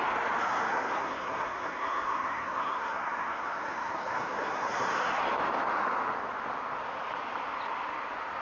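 A vehicle's back-up alarm beeping about once a second, stopping about two and a half seconds in, over the rushing noise of passing traffic that swells twice and fades.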